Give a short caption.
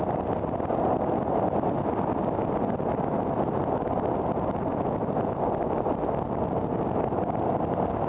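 Car driving at a steady pace: continuous engine and road noise with a hum that drifts slowly up and down in pitch.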